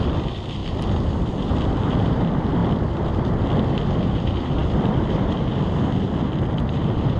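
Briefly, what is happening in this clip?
Wind buffeting a GoPro's microphone on a moving bicycle.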